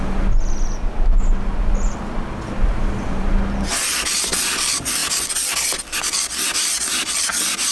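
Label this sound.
ice scraper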